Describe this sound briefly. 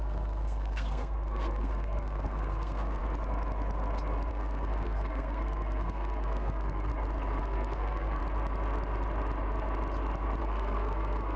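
Small boat's engine running steadily under way, with heavy wind rumble on the microphone.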